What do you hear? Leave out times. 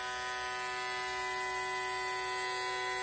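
CT-150 fuel injector tester running a timed flow test, two fuel injectors pulsing rapidly into graduated cylinders with a steady electric buzz.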